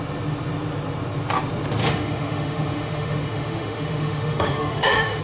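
A steady low hum of a kitchen appliance, with a few light knocks and clatters of kitchenware being handled. The loudest is a ringing clack about five seconds in.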